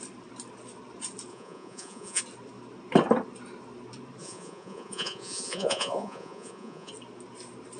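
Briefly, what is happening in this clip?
Metal clinks and clanks as a propane hose fitting is handled and connected to the valve of a propane tank.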